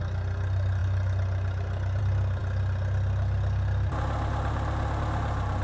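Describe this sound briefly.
A Farmall Cub tractor's four-cylinder flathead engine running steadily.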